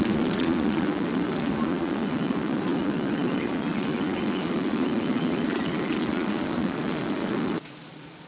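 Outdoor ambience of insects with a steady high-pitched buzz over a dense low rumbling noise. About eight seconds in it cuts abruptly to a quieter ambience, with the insect buzz fainter and a faint low hum.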